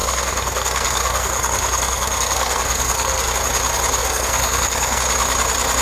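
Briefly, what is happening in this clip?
Shantui SD22 bulldozer's diesel engine running steadily under load as the crawler pushes dirt with its blade.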